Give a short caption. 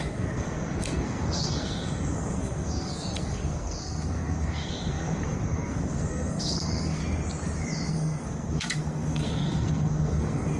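Birds calling from the riverbank vegetation: short high chirps repeated many times over a steady outdoor background, with a few sharp clicks in between.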